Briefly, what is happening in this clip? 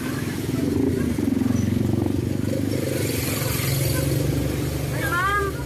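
A motor vehicle's engine passing.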